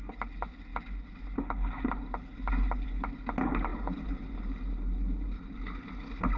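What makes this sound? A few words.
trolleybus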